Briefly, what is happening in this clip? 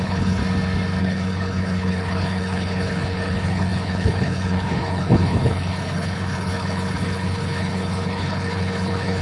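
Volvo MC70C skid steer's diesel engine running steadily as the machine lifts a stack of lumber boards on its pallet forks. A few sharp knocks now and then.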